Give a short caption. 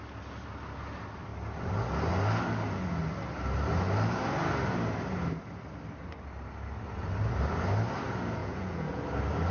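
Cummins 6.7-litre inline-six turbo diesel of a 2011 Ram 2500 being revved repeatedly while parked.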